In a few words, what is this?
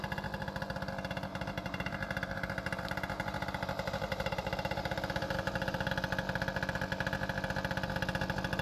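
moped engine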